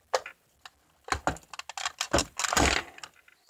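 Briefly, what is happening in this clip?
Hard plastic clicking, knocking and rattling as the clear helmet dome of a Buzz Lightyear action figure is worked back into its frame by hand.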